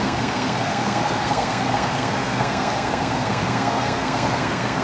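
Steady background noise: a constant hiss with a faint hum, with no distinct events.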